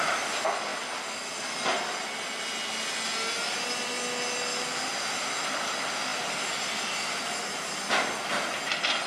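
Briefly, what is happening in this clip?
Demolition by hydraulic excavators: a steady clatter of crashing and scraping metal and building debris over the excavators running, with many sharp knocks and a couple of brief metallic squeals.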